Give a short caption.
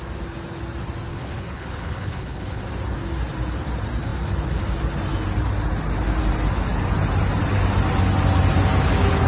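Engines of wheeled armoured vehicles in a convoy passing on a road, a deep rumble that grows steadily louder.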